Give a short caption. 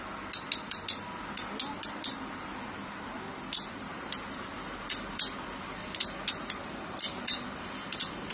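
Parts of a handheld slider fidget snapping into place as they are slid and turned: sharp clicks, irregularly spaced, often in quick runs of two to four.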